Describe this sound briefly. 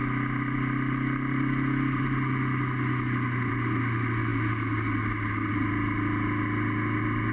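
Honda CB500F's parallel-twin engine running at steady riding revs under a constant rushing noise.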